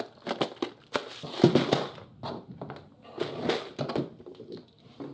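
A clear plastic compartment box of metal wire ferrules being handled, with irregular clicks and rattles from the plastic case and the ferrules inside as one is picked out.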